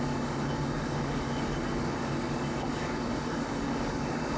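Steady low hum of room ventilation, with a faint tick about two and a half seconds in; the knife work on the fish is not distinctly heard.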